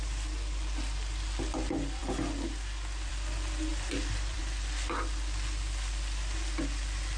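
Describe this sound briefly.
A steel spoon stirring cauliflower, carrot and potato frying in a dark-coated pan, with a faint sizzle.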